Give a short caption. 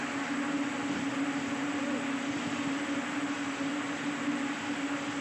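Ring spinning frames running in a cotton mill: a steady, loud machine drone of spinning spindles and drafting rollers, with a strong low hum and a few steady higher tones.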